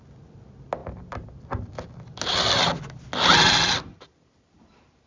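A power drill run in two short bursts about a second apart, the second a little longer, with a steady high whine. A few sharp clicks and knocks come before it.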